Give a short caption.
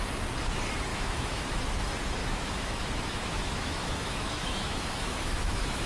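Wind blowing across an open grain field: a steady rushing hiss, with an uneven low rumble that swells in a couple of stronger gusts.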